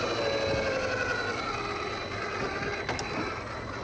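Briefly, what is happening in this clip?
Traxxas TRX-4 Sport RC crawler's electric motor and geared drivetrain whining, the pitch wavering as the throttle changes and growing fainter as it moves off.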